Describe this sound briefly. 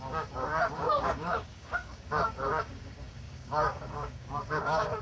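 A flock of Canada geese honking, many short calls coming in quick clusters with brief lulls between them.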